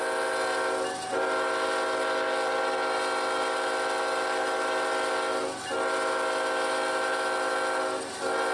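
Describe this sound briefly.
Kansas City Southern locomotive's Nathan K5-type five-chime air horn sounding a long string of blasts, each broken off by only a brief gap.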